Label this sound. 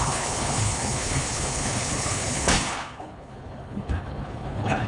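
tire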